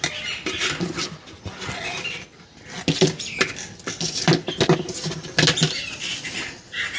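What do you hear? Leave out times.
Thin aluminium wire being bent, twisted and cut by hand with pliers and scissors as small wire rings are bound onto a wire frame: irregular clusters of sharp clicks, snips and scraping of metal.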